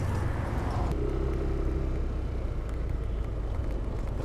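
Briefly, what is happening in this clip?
Yamaha Aerox 155 scooter riding along at road speed: its single-cylinder engine runs under a steady, heavy rumble of wind buffeting the helmet-mounted microphone.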